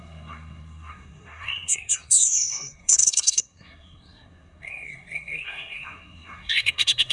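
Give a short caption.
Orange-headed thrush singing.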